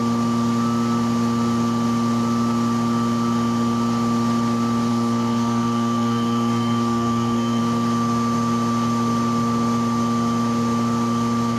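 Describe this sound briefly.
Thermoforming machine running: a steady mechanical hum of several even tones from its motors and pumps, unchanging throughout.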